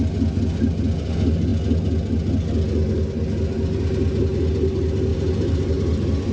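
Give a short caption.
A 2005 Chevy Silverado 2500HD's 6.0L V8 idles warm with a steady exhaust note, through Flowmaster Super 44 mufflers on 3-inch H-piped true duals.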